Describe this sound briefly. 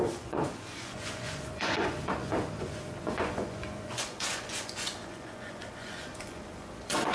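Cutlery and crockery clinking in scattered light taps and clicks, spoons against bowls and plates.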